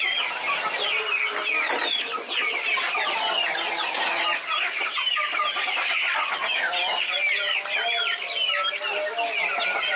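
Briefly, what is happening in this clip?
A mixed flock of chickens clucking and chattering while they feed at a trough: a dense, continuous mix of short overlapping calls from many birds.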